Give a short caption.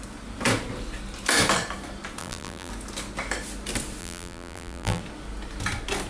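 Scattered sharp clicks and knocks of plastic electrical fittings being handled on a tabletop.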